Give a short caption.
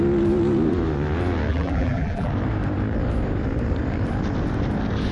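Motocross bike engine running under throttle, heard up close.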